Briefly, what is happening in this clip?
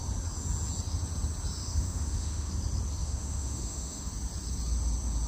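Insects chirring steadily in the pondside reeds, over a low rumble.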